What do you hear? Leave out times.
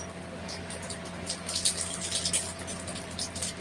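A metal spoon stirring and scraping food in a steel pan on a gas stove, in short irregular bursts, over a steady low hum.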